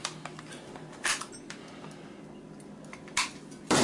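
Thompson submachine gun being handled: several sharp metallic clacks and clicks, the loudest one near the end.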